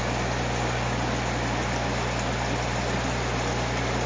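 Aquarium filtration equipment running: a steady low electric hum with an even hiss over it.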